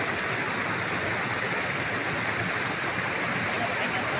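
Shallow rocky stream rushing over stones in small cascades: a steady, unbroken hiss of water.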